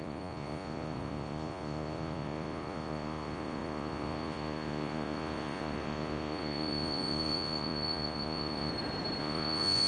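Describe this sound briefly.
Vehicle brakes squealing in a thin high-pitched tone over a steady street din.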